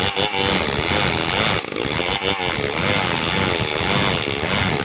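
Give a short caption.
Two-stroke gasoline chainsaw running under load, ripping lengthwise through a madang timber beam to saw out 5×10 boards. Its engine pitch wavers continuously as it cuts.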